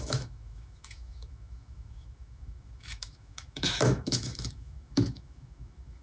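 Scissors snipping paper sticker sheets in several short, separate cuts, the loudest cluster about three and a half seconds in.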